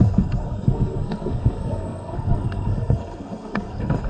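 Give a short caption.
Scuba diver's regulator underwater: exhaled air bubbling out in two long rushes.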